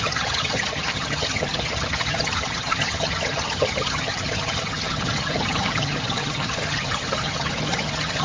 Paper Dome, 桃米里 Nantou County - Flow sound
sound of the Flow
Zoom H2n MS+XY
24 March 2016, 07:01